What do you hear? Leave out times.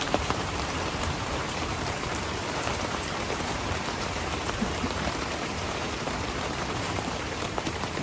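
Heavy tropical rain falling steadily.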